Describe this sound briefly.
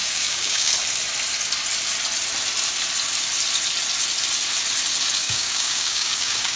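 Two ribeye steaks sizzling steadily as they sear in hot butter and oil in a cast-iron skillet.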